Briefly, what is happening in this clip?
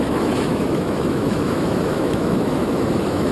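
Ocean surf washing steadily around the shoreline, with wind noise on the microphone.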